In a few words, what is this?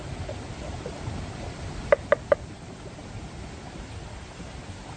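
knife chopping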